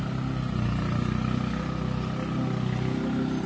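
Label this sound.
engine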